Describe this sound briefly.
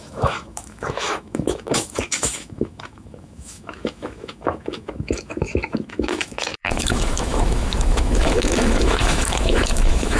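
Close-miked eating sounds.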